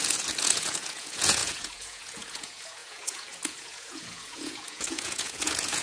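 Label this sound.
cracker crunching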